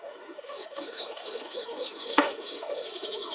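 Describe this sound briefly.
Small songbirds singing nearby.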